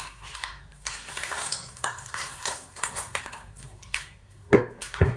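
Footsteps crunching over broken glass and grit on a hard floor: a run of small irregular clicks and crackles, with two heavier thumps near the end.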